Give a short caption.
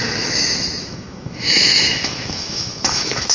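Breathing and sniffing close to the microphone.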